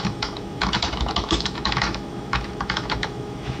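Computer keyboard keys clicking as a short phrase is typed: a quick, uneven run of keystrokes that stops shortly before the end.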